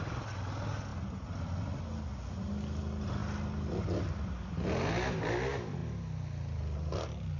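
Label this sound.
engine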